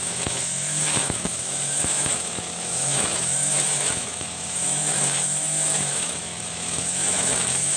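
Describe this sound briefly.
Ogawa GX35 four-stroke brush cutter running at cutting speed, its nylon line slashing through tall grass with a steady high whine. The engine speed rises and falls over and over as the throttle is worked, with short ticks from the line striking stems and debris.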